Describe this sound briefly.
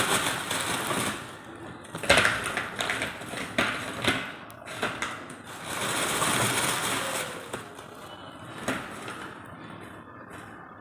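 Lumps of charcoal being picked up and set down one after another on a paper plate that rests on a plastic sheet: long stretches of crinkling and rustling, with a few sharp clicks as pieces land.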